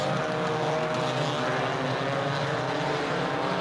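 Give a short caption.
U-car division stock cars racing on a dirt oval, several engines running hard together.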